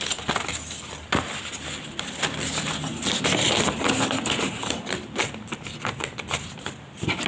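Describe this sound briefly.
Thin paper pattern pieces rustling and crinkling as they are picked up, unfolded and handled.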